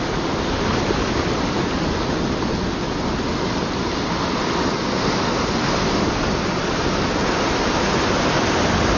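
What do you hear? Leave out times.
Ocean surf washing on the beach, a steady rushing noise that swells and eases slowly as the waves come in, with wind buffeting the microphone.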